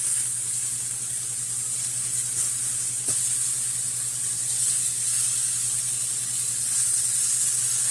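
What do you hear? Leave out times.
Seasoned oxtail pieces sizzling steadily as they sear on a hot griddle, over a steady low hum. A few light clicks are heard as the pieces are turned.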